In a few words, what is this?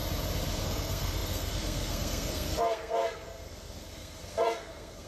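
freight train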